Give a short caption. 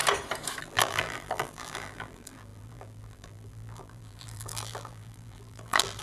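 Hard plastic parts of an LED headlight assembly clicking and knocking as a chrome-plated plastic reflector is worked loose from the headlight housing and handled.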